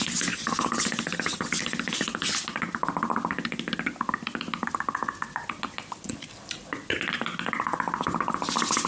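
Fast ASMR mouth sounds close to the microphone: rapid wet clicks and pops of tongue and lips, many a second, their tone rising and falling as the mouth shape changes.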